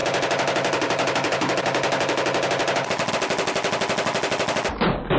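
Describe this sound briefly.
Heckler & Koch G36 5.56 mm rifle firing long strings of rapid fire, shots packed close together.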